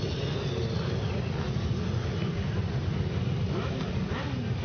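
Many motorcycle engines running in a slow-moving column, a steady low rumble, with engines revving up and down in the second half.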